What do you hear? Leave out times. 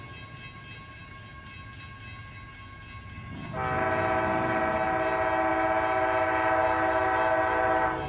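Amtrak GE P40DC diesel locomotives sounding a multi-chime air horn in the grade-crossing pattern: long, long, short.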